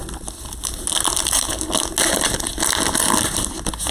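Foil wrapper of a basketball trading-card pack crinkling and tearing as it is pulled open by hand, a crackle that starts about a second in and lasts a couple of seconds.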